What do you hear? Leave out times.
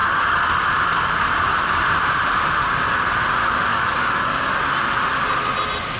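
Fire engine siren winding up in a rising wail.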